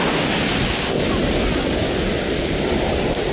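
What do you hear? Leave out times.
Ocean surf breaking and washing up the sand, with wind on the microphone.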